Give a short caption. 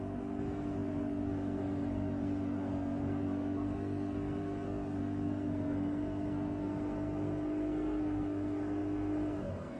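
Motorboat engine running steadily under load while towing, with the rush of its wake.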